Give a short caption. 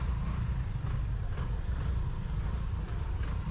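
Road traffic noise: a steady low rumble of car engines and tyres heard from a vehicle moving slowly between lanes of cars.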